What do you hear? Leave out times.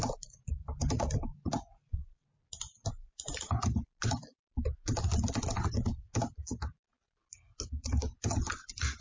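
Typing on a computer keyboard.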